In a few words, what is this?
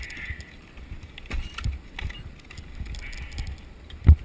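climbing spurs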